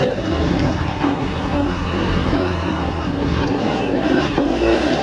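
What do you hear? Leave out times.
Off-road dirt bike engine running hard under race load, heard from on board, its pitch climbing and dropping again and again as the rider works the throttle and gears.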